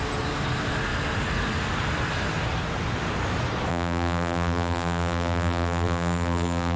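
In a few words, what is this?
motor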